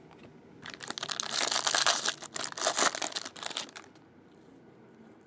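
A shiny foil trading-card pack wrapper being torn open and crumpled by hand: a dense crackling that starts about a second in and stops about four seconds in.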